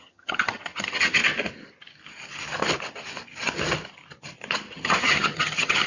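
Cardboard and paper packaging of a Samsung Galaxy S22 Ultra box being handled as the SIM ejection tool and charging cable are taken out: irregular rustles, scrapes and small clicks.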